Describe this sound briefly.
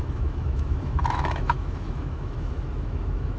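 Car's engine and road rumble heard from inside the cabin as it drives slowly through a parking lot, a steady low drone.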